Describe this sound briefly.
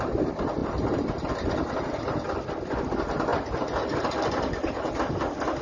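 Spudnik 780 telescoping potato piler running, a steady, rapid mechanical clatter as its boom moves.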